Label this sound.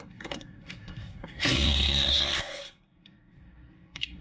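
impact wrench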